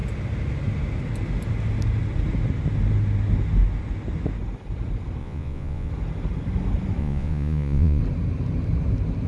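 Motorcycle engine running under way with wind rush, a steady low rumble whose pitch shifts a little, briefly dipping about halfway through.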